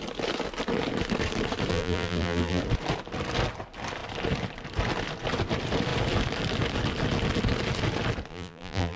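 Zip-top plastic bag crinkling as it is kneaded and shaken, with oily spice marinade squishing over the meat inside. The dense rustle dies down near the end.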